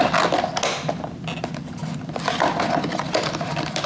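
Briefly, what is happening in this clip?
Hands opening a cardboard box of basketball trading cards: an irregular run of small clicks, taps and light crinkles as the box and the stack of cards are handled and pulled apart.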